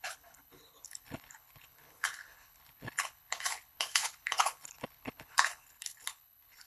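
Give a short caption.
A person eating hairy crab: irregular crunches and clicks of shell being cracked and meat chewed.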